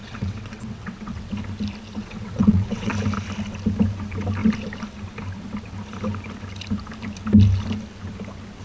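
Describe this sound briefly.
Kayak on the sea: water moving against the hull with a steady low hum, broken by scattered knocks and thumps.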